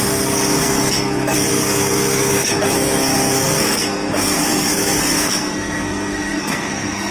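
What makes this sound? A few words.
spray painting machine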